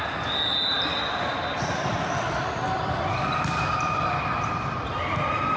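Indoor volleyball play in a large, echoing sports hall: a volleyball is struck sharply once about three and a half seconds in, over a steady hubbub of players' and spectators' voices.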